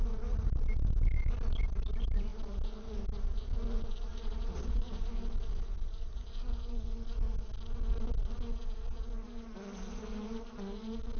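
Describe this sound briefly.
Bees at a hive buzzing in a dense, continuous, wavering hum of many wings.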